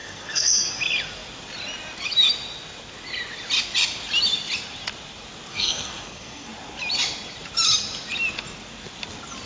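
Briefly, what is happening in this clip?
Wild birds chirping and calling: short, high calls repeated over and over, some in quick runs of several notes.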